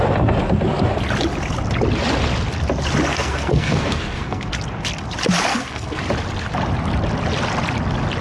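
Kayak being paddled: paddle strokes splashing over a steady wash of water noise, with a few sharp knocks of gear against the hull about half a second, four and five and a half seconds in.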